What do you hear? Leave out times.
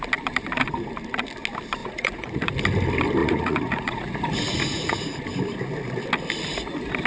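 Scuba diver's regulator breathing heard underwater through a camera housing.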